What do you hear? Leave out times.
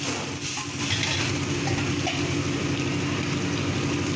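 Food frying in hot oil in a wok, a steady sizzle over a low continuous hum.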